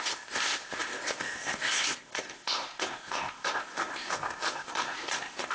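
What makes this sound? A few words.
footsteps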